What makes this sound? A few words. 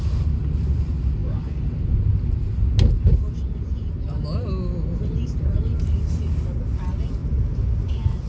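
jet airliner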